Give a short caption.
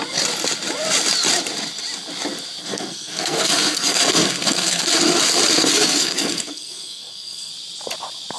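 Steady high-pitched insect chorus throughout.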